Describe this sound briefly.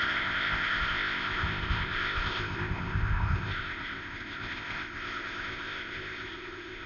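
Snowmobile engine running at speed along a trail, its pitch drifting gently up and down with the throttle over a steady rush of track and snow noise.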